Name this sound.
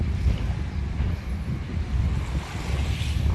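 wind and waves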